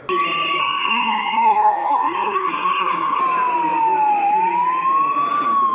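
A siren wailing, its tone sliding slowly up and down about every two and a half seconds. It starts abruptly just after the start and is the loudest sound, with voices underneath.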